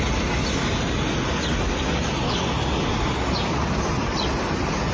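Strong sandstorm wind rushing through palm trees and buffeting the microphone, a steady noise heaviest in the low end. A few faint short high chirps sound over it.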